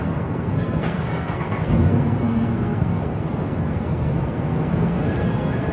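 A steady low rumble, with a brief louder swell about two seconds in.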